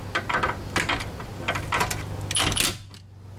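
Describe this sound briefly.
Ratchet and socket clicking and clinking irregularly as the castle nut on a new outer tie rod end is run down snug, with metal-on-metal taps between the ratchet strokes.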